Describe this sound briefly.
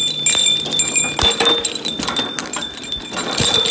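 A metal cage toy, bell and chain, jingling and ringing over and over as a pet bird plays with it. Quick clicks and knocks run through it.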